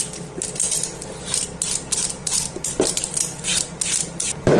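Vegetable peeler scraping the tough skin off a pumpkin wedge in short repeated strokes, about two a second. A single louder thump comes near the end.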